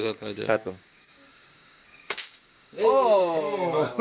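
A single shot from a bolt-action pellet air rifle: one sharp crack a little over two seconds in.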